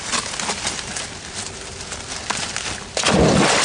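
Black Labrador retriever leaping into a pond with a heavy splash about three seconds in, the water churning on afterwards. Before it, light rustling and scattered clicks.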